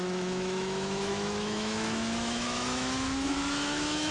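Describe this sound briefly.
Motorcycle engine pulling up through the gears.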